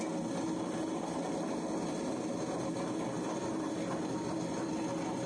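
Butterfly Flora Plus table-top wet grinder running steadily: an even motor hum with the drum turning against its grinding stones.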